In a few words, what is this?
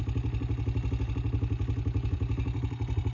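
engine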